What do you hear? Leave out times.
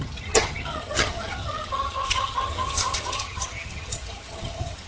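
A crayfish shell scrubbed with a stiff plastic brush, in several bursts of rapid back-and-forth strokes, with occasional knocks as the crayfish are handled in a stainless steel bowl.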